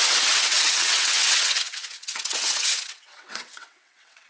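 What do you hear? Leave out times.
Thin plastic delivery bag rustling and crinkling loudly in bursts as it is untied and pulled off a pizza box.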